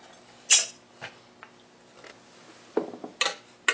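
A few short clicks and clatters as a whirligig propeller is handled on its metal shaft: one sharp click under a second in, a fainter one soon after, and a quick cluster near the end.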